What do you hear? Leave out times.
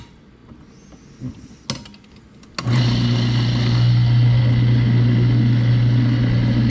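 A few clicks as a key blank is clamped into an HPC code key-cutting machine.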